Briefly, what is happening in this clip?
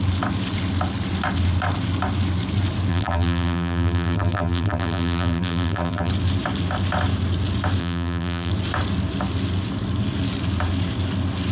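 Gloved hands rubbing kimchi chili paste into cabbage in a metal pot: a steady wet squelching and crinkling of plastic gloves.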